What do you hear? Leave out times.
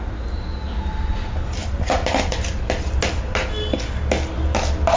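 A spoon scraping and tapping inside a plastic mixing bowl as a wet chopped-vegetable topping is scraped out.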